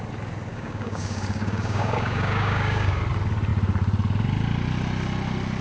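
A small motor engine running with a low, steady note. It grows louder to a peak about three to four seconds in and then eases off, as a motor vehicle passes close by.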